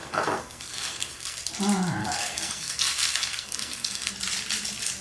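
Loose metal screws rattling and clinking against each other in a clear plastic bin as it is tilted and rummaged through, in quick dense clusters mostly in the second half. A brief low falling voice sound comes about two seconds in.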